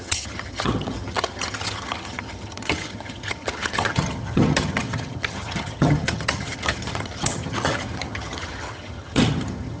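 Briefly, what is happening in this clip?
Irregular dull thumps and soft knocks as gloved hands press, fold and slap a warm slab of red hard-candy mass against a work table.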